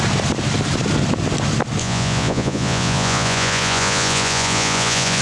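Engine of an off-road mud truck running steadily close by, a low steady drone, with wind rushing on the microphone.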